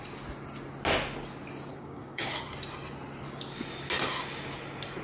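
Three sharp clinks of tableware: a drinking glass and a metal spoon and fork knocking against the dishes while eating.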